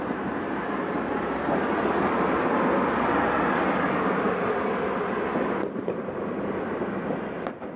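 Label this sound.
fireworks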